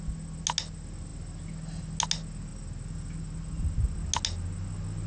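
Computer mouse button clicking: three quick pairs of clicks, spaced about a second and a half apart, over a faint steady low hum.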